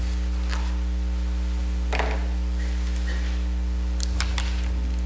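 Steady low electrical hum in the room audio, with a few faint knocks and shuffles of someone moving about, about two seconds in and again near the end.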